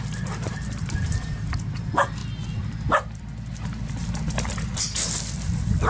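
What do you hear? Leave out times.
Two dogs, one a Hungarian vizsla, play-fighting.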